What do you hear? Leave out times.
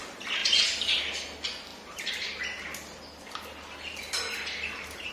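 Cockatiels chirping in short calls while they feed.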